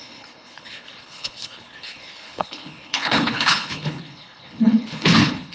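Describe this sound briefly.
Driver's door of a 1965 Ford Mustang fastback being worked by hand.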